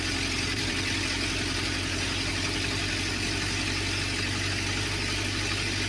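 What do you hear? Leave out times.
Car engine running with no exhaust system while driving at a steady speed, a loud, even low drone heard from inside the cabin.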